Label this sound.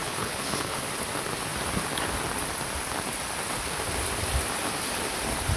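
rain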